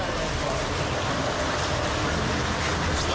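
Steady rushing and churning of water in a rapids-ride channel around a round raft boat, with faint voices in the background.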